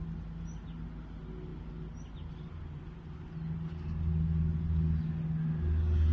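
A low, steady engine hum that grows louder from about halfway through, as a motor vehicle approaches. Two faint bird chirps come about a half and two seconds in.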